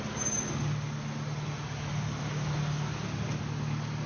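City street traffic: a vehicle engine running with a steady low drone over the general noise of passing cars.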